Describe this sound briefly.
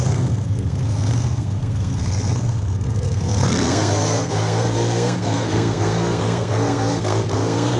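Cars doing burnouts: engines revving hard and holding high revs while the rear tyres spin and smoke. It comes in several short cuts.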